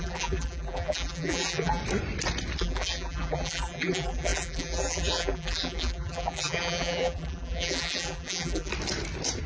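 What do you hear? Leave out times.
Close-miked mouth sounds of a man chewing chicken drumstick meat: wet smacks and clicks.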